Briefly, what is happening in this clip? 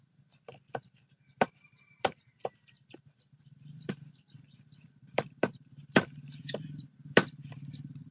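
Bolo knife chopping dry wood from a long-fallen mango tree.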